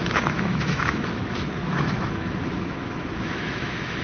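Footsteps of a person walking, a few short steps mostly in the first two seconds, over a low steady background hiss.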